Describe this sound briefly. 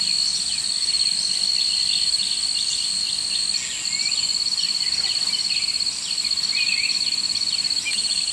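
Forest ambience.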